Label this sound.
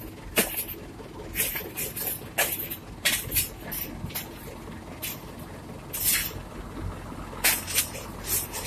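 air brake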